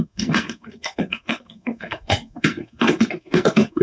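A sneaker box being handled while its slip-on shroud is worked off it: a string of short, irregular scrapes, rustles and taps.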